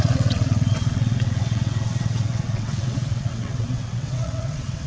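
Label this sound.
motorcycle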